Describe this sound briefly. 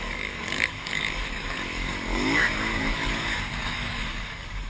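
Dirt bike engine running under the rider, its pitch climbing and dropping several times as the throttle opens and closes, over a steady rush of wind and trail noise.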